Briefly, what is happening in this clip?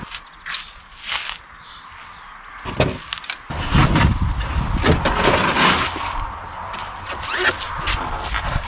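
Clunks and knocks of a steel spare wheel and other items being handled in a car's boot.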